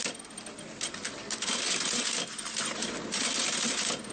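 Cash register being rung up at a checkout: fingers tapping its keys in several quick runs of clicks as the items are entered.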